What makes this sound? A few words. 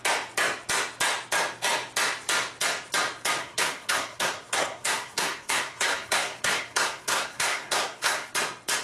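hammer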